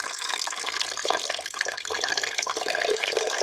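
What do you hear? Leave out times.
Water pouring from a glass carafe into the reservoir of a drip coffee maker.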